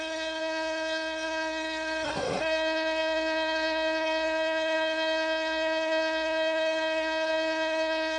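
A steady, unchanging buzzy whine with many overtones, received over the FPV plane's video-link audio. A short burst of static about two and a half seconds in, after which it is slightly louder.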